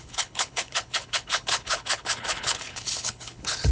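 Ink blending tool with a foam pad being dabbed quickly and repeatedly against paper and the ink pad, about seven faint strokes a second, stopping near the end.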